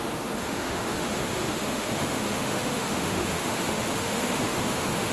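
Whitewater of Meadow Run rushing steadily down a rock chute at the Ohiopyle Slides, running high enough to cover the pothole.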